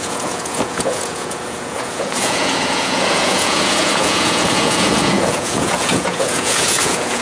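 Rustling and swishing of a large piece of white shroud cloth being lifted, turned and folded by hand, with a few small knocks; it grows fuller from about two seconds in.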